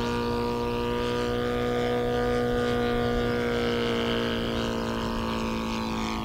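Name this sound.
model airplane engine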